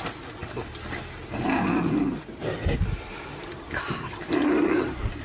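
Animal cries and growls from a pack of African wild dogs attacking a downed animal: two drawn-out calls, about one and a half seconds in and again near the end, with scattered short clicks between.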